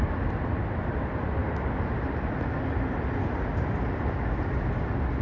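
Steady low rumble of outdoor city background noise.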